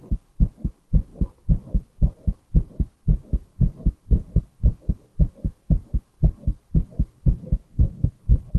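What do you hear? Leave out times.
A man's heartbeat, recorded close up: steady, evenly spaced low thuds that keep a regular rhythm throughout.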